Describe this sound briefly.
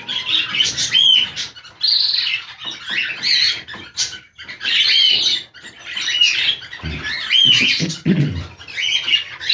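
Cockatiels chirping and calling in a steady stream of short squawks and quick whistled notes.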